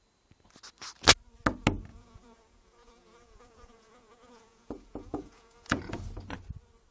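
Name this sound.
insect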